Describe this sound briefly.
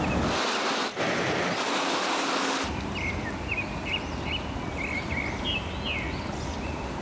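Steady rush of a fast river in spring runoff.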